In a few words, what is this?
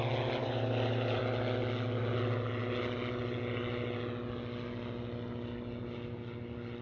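propeller airplane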